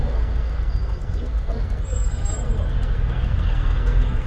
all the mornings of the ... - may 29 2013 wed